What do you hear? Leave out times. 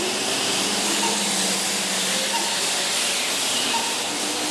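Keihan 2600-series electric train pulling away from the platform and accelerating past at close range.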